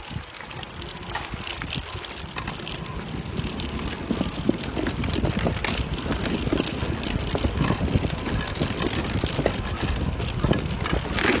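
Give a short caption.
Hase Kettwiesel Kross recumbent delta trike rolling along rough paths: tyres crunching over gravel and a wooden boardwalk.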